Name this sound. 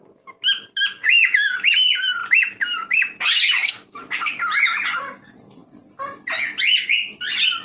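cockatiel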